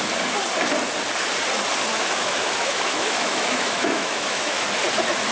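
Steady rush of running water, like a waterfall or stream pouring into a pool, with faint voices of onlookers in it.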